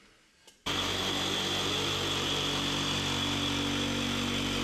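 Jigsaw starting up about half a second in and running steadily as its blade cuts through an interlocking rubber floor mat.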